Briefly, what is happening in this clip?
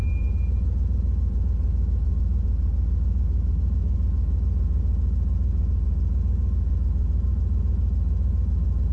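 Boosted 408 cubic-inch LS V8 running at a steady idle, heard from inside the car's cabin.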